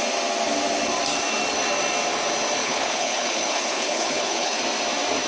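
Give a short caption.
Doosan CNC turning lathe running: a steady whirring machine noise with a high whine over it and a few faint ticks.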